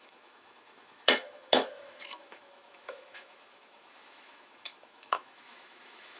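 Two sharp taps about half a second apart, a rubber mallet striking a metal valve stem seal installer to seat a stem seal on a VR6 cylinder head's valve stem, each with a short metallic ring. Lighter clicks of metal tool and parts follow.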